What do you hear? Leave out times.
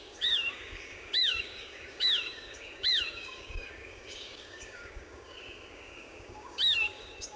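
Birds calling.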